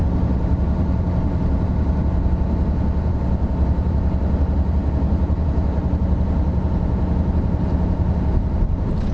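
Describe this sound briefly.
Isuzu Gala III coach's 12PE1 V12 diesel engine running steadily as the coach drives along, a constant deep drone.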